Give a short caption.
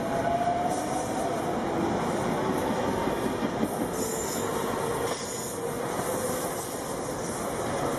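A SEPTA Silverliner electric multiple-unit commuter train runs by close at speed, its wheels rumbling and clattering on the rails. Whining tones slide up and down in pitch as it passes.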